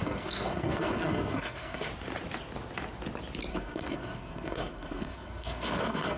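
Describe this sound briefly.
Motorcycle luggage being packed and strapped down by hand: rustling of fabric dry bags, soft thuds as bags are set on the seat, and a few sharp clicks.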